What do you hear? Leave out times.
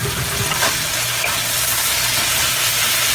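Chicken and sliced mushrooms sizzling in a nonstick wok, stirred with a wooden spatula that knocks sharply against the pan now and then.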